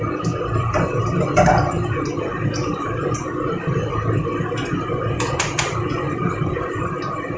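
Chopsticks and a wooden spatula clicking against a perforated metal strainer and a wok while fried battered chicken is lifted out of the oil, with the sharpest clack about one and a half seconds in and a few more near the middle. A steady low hum runs underneath.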